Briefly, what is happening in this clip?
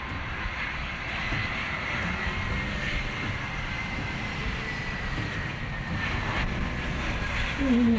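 Airbus A321neo's Pratt & Whitney PW1100G geared turbofan engines passing on the landing approach: a broad jet rush that grows louder, with a high engine whine slowly falling in pitch.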